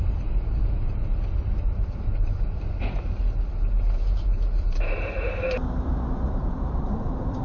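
Steady low rumble of a car driving, engine and road noise heard from inside the cabin by a dashcam. A steady high tone sounds for under a second about four and a half seconds in.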